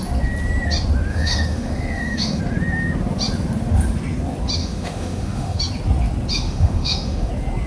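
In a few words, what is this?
animal call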